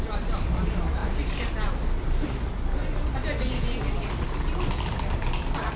Gloucester Rd./Chain Alley, Oxford - bus station ambience
waiting for someone at Oxford bus station
(Sony D50, OKM2)
Oxford, Oxfordshire, UK, 11 March, 14:20